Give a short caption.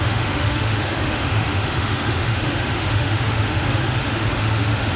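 A kitchen fan running with a steady whirring and a low hum, over a wok of stir-fried noodles.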